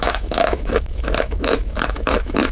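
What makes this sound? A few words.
chalk chewing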